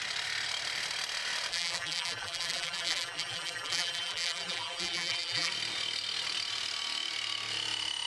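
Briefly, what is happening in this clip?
Reciprocating saw with a carbide-tipped blade cutting through hardened leaf spring steel lubricated with cutting paste. A few clicks come as the blade is set against the steel.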